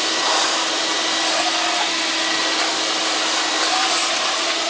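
Vacuum motor of a car-upholstery cleaning machine running steadily: an even rushing noise with a constant hum.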